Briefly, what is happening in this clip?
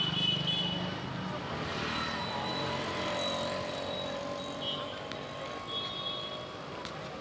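Steady street traffic noise, with short high-pitched tones sounding several times.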